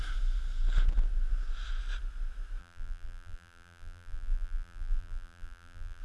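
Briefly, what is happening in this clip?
Wind buffeting a pole-mounted action camera's microphone while a snowboard slides and scrapes through powder snow: a low rumbling noise with dense crackle.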